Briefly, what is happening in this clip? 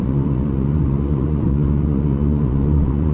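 Steady cabin noise inside a Boeing 737 MAX 8 in flight: a low rumble of airflow and its CFM LEAP-1B engines, with a faint steady hum.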